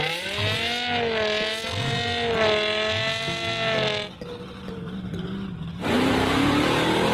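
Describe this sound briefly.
BMW M5's V10 engine revving hard, its pitch rising and falling as the throttle is worked.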